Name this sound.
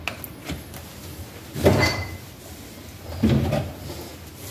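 blender cup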